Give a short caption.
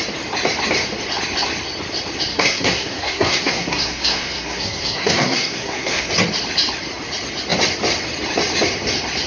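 Container flat wagons of a JR Freight train rolling past, wheels clattering over the rail joints in a continuous run of knocks.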